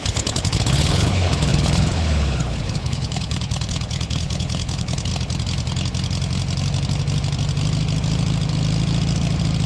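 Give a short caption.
1970 VW Karmann Ghia's air-cooled 1.6-litre flat-four boxer engine being started from cold.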